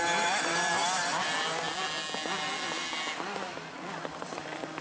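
Small 50cc two-stroke motocross bike engine revving, its pitch rising and falling as the throttle is worked, then fading about three seconds in. A few light ticks near the end.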